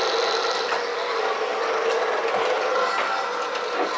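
Cisco Catalyst 2950 switch's cooling fan running just after power-up: a steady whir with several steady pitched tones in it, which sounds like a fan that needs replacing. A few light taps come from the metal case being handled.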